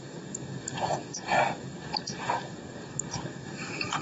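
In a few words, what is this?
computer mouse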